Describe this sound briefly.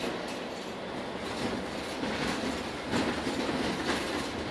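Cabin noise inside a moving Mercedes-Benz Citaro K city bus: steady engine and road noise, with occasional knocks and rattles from the body and fittings.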